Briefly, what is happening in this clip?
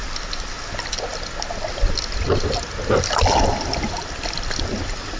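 Underwater ambience picked up by a submerged camera: a muffled low rumble of moving water with many faint scattered clicks and crackles, broken by a few short, louder gurgling swishes.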